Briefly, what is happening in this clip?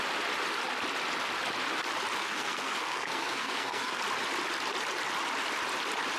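Shallow mountain stream running over a stony bed: a steady, even rush of water that holds the same throughout.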